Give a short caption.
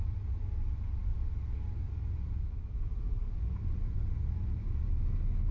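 Car's engine and road noise heard from inside the cabin while driving.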